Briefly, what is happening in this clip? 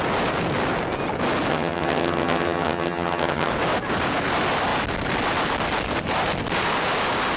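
Heavy wind buffeting on the microphone of a handheld camera riding in the front car of a steel roller coaster at speed. It makes a continuous loud rush, broken by many sharp crackling knocks.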